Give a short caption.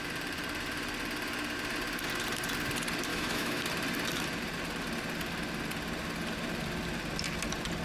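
Film projector running.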